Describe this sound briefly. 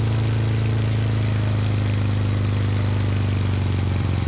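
Kawasaki W800 Street's air-cooled parallel-twin engine running under way. Its note steps up and down in pitch several times as the bike shifts gears and rolls on and off the throttle, over a steady rush of air and road noise.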